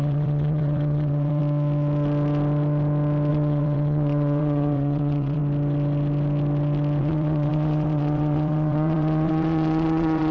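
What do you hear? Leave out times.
RC model plane's motor and propeller heard from the onboard camera: a loud, steady drone with a clear pitch.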